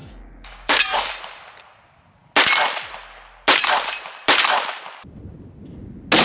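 Five rifle shots at uneven intervals. Each is a sharp crack followed by a short ringing decay.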